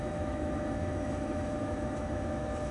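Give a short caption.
Steady running noise in the cab of a Bombardier Traxx BR186 electric locomotive hauling a freight train: a low rumble with a steady hum.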